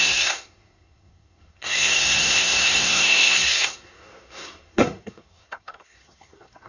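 Cordless drill boring pilot holes into wood through a steel hinge's screw holes: a run that stops under half a second in, then a second run of about two seconds, each a steady whine. A few light clicks follow.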